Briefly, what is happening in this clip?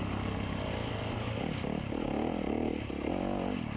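Off-road dirt bike engine heard on board, revving up and dropping back again and again as the throttle is worked through the twisty trail, with occasional knocks and rattles from the bike over rough ground.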